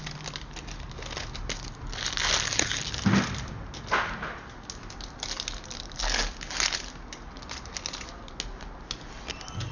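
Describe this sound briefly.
Shiny foil trading-card pack wrappers being torn open and crinkled by hand, in irregular short bursts.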